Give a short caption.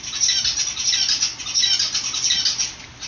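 Zebra finches calling.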